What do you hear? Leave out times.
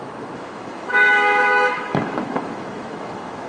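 Distant aerial firework shells bursting.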